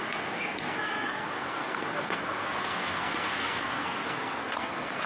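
Tennis ball struck by rackets through a serve and the rally after it: about five sharp pocks roughly a second apart, over steady wind noise on the microphone.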